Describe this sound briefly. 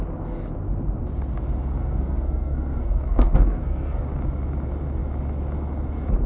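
Car driving along a road, heard from inside the cabin: a steady low engine and tyre drone.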